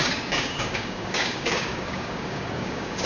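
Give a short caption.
Passenger train coaches rolling slowly through a station: a steady rumble of wheels on rail with irregular sharp clacks over rail joints and points.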